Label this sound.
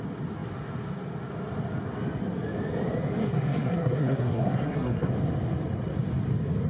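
jet engine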